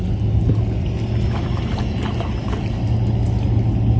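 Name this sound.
boat engine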